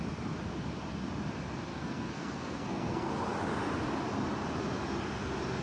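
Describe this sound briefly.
Airbus A321neo's CFM LEAP-1A turbofan engines at takeoff thrust as the airliner lifts off and climbs away.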